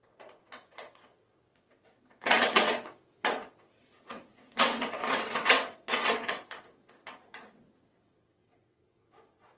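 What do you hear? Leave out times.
Box wrench clinking and rattling against the nuts and metal frame of an outdoor gas heater as the nuts are tightened: irregular sharp clicks and short bursts of clatter, with pauses between.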